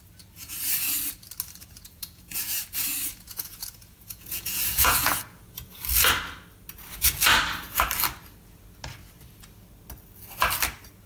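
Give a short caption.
Kitchen food-preparation noises from raw sweet potato being cut with a knife on a wooden chopping board.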